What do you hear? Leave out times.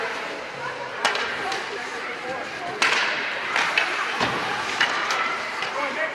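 Ice rink crowd during a youth hockey game.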